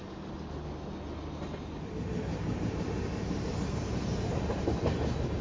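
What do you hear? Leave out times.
Running noise of the Shatabdi Express's coach wheels heard at an open door, the wheels clicking over rail joints and points.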